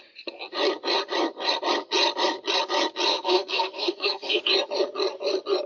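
Round steel file rasping back and forth through the eye of a rusty hammer head, metal on metal, in quick even strokes of about five a second. The filing breaks off briefly near the end.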